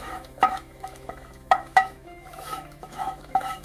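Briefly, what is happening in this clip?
Spatula clicking and scraping against a small nonstick frying pan as a ghee tempering with Kashmiri red chilli and whole dried red chillies is stirred.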